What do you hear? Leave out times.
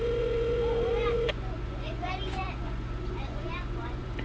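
Outgoing phone call ringing on the phone's speaker.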